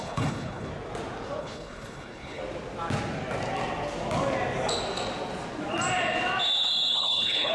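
A basketball bouncing in irregular thuds on a hard sports-hall floor, with players' shouts echoing around the gym. A referee's whistle sounds near the end, briefly once and then in a longer, louder blast.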